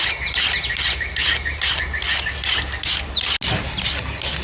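Julienne peeler scraping down a raw carrot in quick repeated strokes, about three a second, shaving it into thin strips. The strokes grow fainter near the end.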